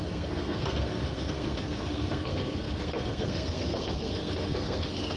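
Escalator running: a steady mechanical rumble with scattered clicks and clacks.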